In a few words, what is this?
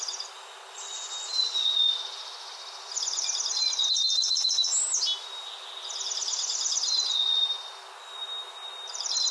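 songbird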